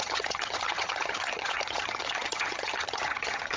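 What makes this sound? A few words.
crowd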